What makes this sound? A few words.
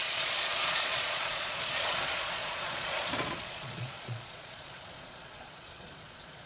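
sizzling butter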